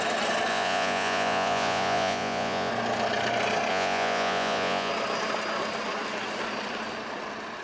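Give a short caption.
SU42 diesel locomotive working hard under load as it pushes a departing train, engine running steadily with a thin high whine that rises slightly in pitch.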